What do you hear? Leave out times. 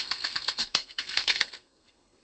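Typing on a computer keyboard.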